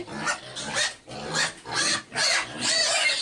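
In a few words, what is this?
pig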